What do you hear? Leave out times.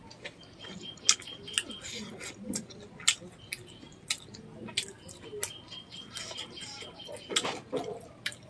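Close-miked eating by hand: scattered short, wet clicks from mouth and fingers, with soft chewing, as rice and curry are mixed on a banana leaf and eaten.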